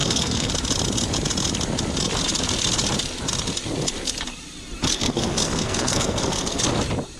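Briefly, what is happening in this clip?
Mountain bike riding fast down a dirt trail: wind buffeting the microphone, with tyres rolling over dirt and the bike rattling over bumps.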